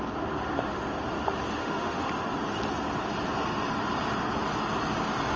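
A steady rushing noise with a few faint clicks early on.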